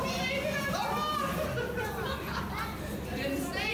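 Children's high-pitched voices chattering and squealing, with no clear words.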